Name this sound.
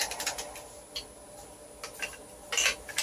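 toy bricks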